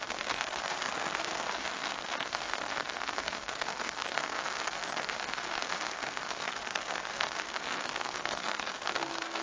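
Rain falling as a steady, even hiss. Near the end a faint steady tone joins it.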